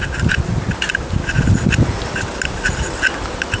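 A pin clicking and scraping against the brass jets of a Trangia spirit burner as it is pushed through them to clear blockages: a scatter of light, irregular clicks.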